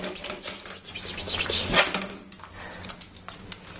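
A ferret scuffling with a fabric plush toy: rustling and flapping of cloth mixed with quick scrabbling clicks, loudest in one burst about two seconds in.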